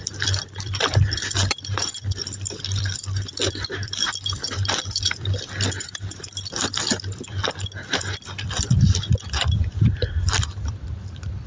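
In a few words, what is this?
footsteps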